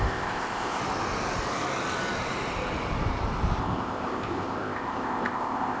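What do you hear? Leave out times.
City street traffic.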